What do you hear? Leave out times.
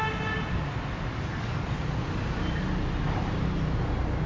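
City street traffic: a steady rumble of motorbikes and cars passing.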